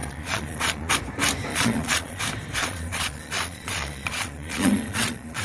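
Plastic threaded union nut on a pond filter pipe being turned by hand: a repeated rasping rub, about three or four strokes a second.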